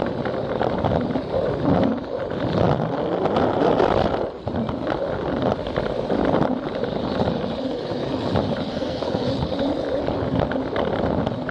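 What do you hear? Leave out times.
Plarail toy train's battery motor and gearbox running with a steady whine, its wheels clicking and rattling continually over the plastic track.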